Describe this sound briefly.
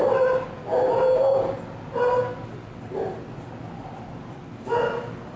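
A dog barking and whining.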